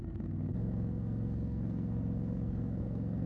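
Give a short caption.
Triumph Scrambler 1200 XC's parallel-twin engine under way, heard raw from the bike.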